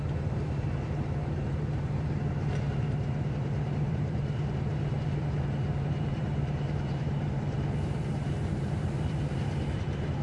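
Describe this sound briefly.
Class 68 diesel locomotive running at a steady, unchanging note under power, heard from the train it is hauling, over the train's running noise.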